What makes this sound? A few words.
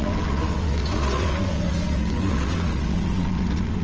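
UTV engine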